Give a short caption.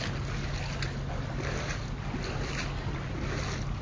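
Floodwater running and splashing over a rain-soaked street, with a steady low rumble of wind on the microphone.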